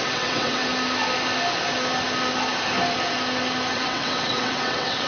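Keisei AE-series Skyliner train standing still at the platform with its onboard equipment running: a steady whirring hum made up of several constant pitches, with no movement or braking.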